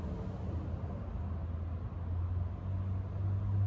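A steady low hum of a motor running, over a haze of outdoor background noise.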